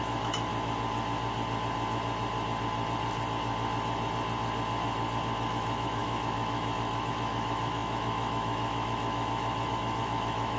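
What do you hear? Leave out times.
Steady mechanical hum with a strong even tone, unchanging throughout, with a few faint clicks of a spoon against a bowl.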